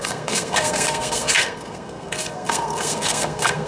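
A deck of divination cards being shuffled by hand: a quick, irregular run of papery clicks and slaps, with a short pause about two seconds in.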